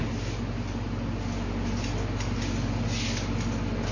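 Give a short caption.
Electric hair clipper buzzing steadily during a child's haircut.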